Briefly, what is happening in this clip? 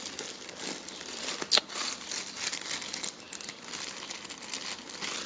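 Clear plastic bags of model-kit parts and bubble wrap crinkling as they are handled and lifted out of a box.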